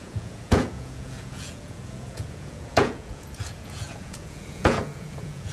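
Meat cleaver chopping pork on a wooden chopping block: three heavy chops about two seconds apart, with a few light knocks between them.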